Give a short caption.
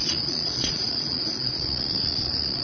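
A chorus of insects, giving a steady high-pitched tone throughout.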